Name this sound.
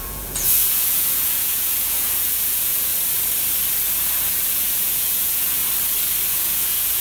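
spray nozzle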